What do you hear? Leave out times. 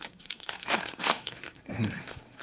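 A foil trading-card pack being torn open and crinkled by hand.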